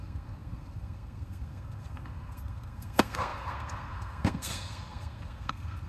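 Tennis serve: a racket strikes the ball with one sharp crack about two and a half seconds in, ringing on in the echoing indoor court. A second, duller thud follows a little over a second later, over a steady low hum.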